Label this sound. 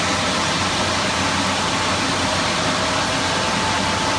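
tile cutting machine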